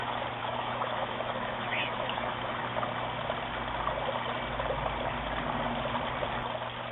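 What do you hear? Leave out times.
Water trickling steadily over the stones of a backyard waterfall and bird bath, with a steady low hum beneath it, heard through a trail camera's small microphone.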